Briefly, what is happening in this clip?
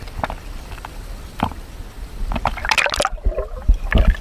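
Pool water splashing and lapping around a camera at the surface.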